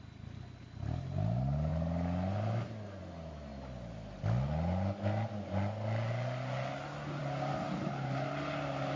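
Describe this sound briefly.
An off-road 4x4's engine revving under load as it works through rough ground.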